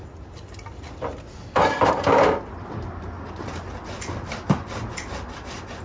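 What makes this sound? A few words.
firewood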